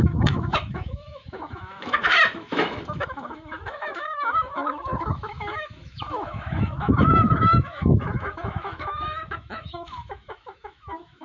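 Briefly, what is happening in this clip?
A flock of domestic hens clucking and calling.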